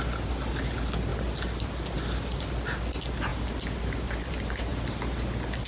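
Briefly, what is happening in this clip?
A small dog chewing a snack: faint, irregular crunching clicks.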